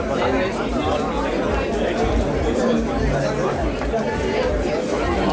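Crowd chatter: many voices talking over one another in a crowded room, at a steady level with no single voice standing out.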